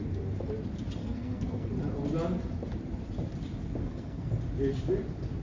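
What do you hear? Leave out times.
Airport terminal ambience: footsteps clicking on a hard stone floor and scattered voices of travellers in a large hall.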